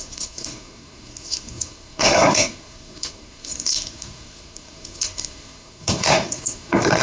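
Clear adhesive tape pulled off its roll in three short noisy pulls, one about two seconds in and two close together near the end. Between them come light clicks from handling and a snip of scissors.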